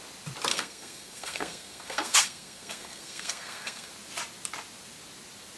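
Soft footsteps and knocks on a wooden floor, a scattered run of taps over about five seconds, the loudest about two seconds in.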